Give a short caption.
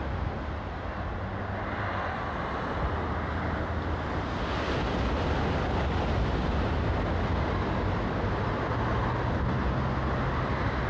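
Steady road traffic noise from cars passing on a highway, with wind on the microphone.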